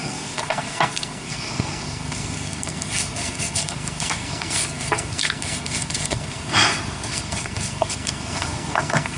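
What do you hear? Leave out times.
Craft materials and tools being handled on a desk: scattered sharp clicks and taps, with stretches of quick scratching or rubbing strokes, over a faint steady low hum.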